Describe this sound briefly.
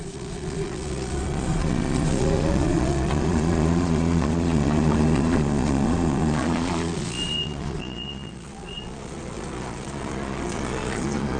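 Skid steer engine running under load while it works a tree puller attachment, its pitch stepping up a few times as the hydraulics are worked.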